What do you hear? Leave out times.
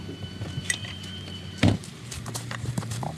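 Axe chopping into hard-packed dirt.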